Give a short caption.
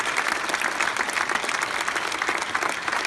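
Large audience applauding.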